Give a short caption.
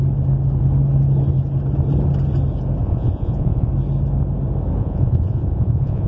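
A heavy truck's diesel engine running at a steady cruise, heard from inside the cab as a low, even drone under road and wind noise.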